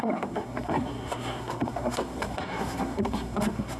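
Plastic inner trim panel of a Jeep Wrangler JL tailgate being pressed back on by hand, its push-in clips snapping home with a series of sharp clicks and knocks. A steady low hum runs underneath.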